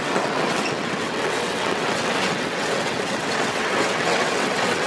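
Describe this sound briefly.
Freight train rolling past close by, its empty centerbeam flatcars and boxcars giving a steady, loud rumble and rattle of wheels on rail, with scattered sharp clicks of wheels over the rail joints.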